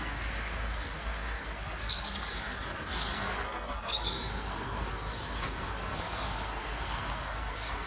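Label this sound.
bird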